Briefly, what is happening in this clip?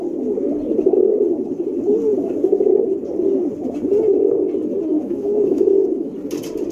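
Domestic pigeons cooing over and over, a low warbling coo that barely pauses.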